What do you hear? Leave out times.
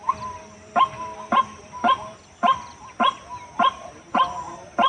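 White-breasted waterhen (dahuk) calling.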